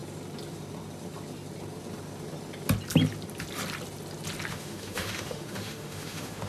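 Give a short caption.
Hands squishing and kneading raw chicken in a wet browning-sauce marinade in a bowl.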